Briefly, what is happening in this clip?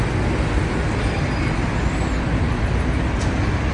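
Outdoor city street ambience: a steady low rumble, with a few faint ticks.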